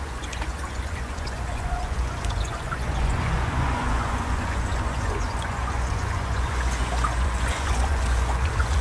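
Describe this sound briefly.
Small stream running, a faint, steady trickling of water.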